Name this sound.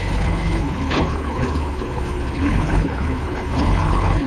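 garbage truck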